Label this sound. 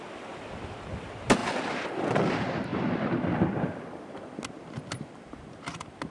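rifle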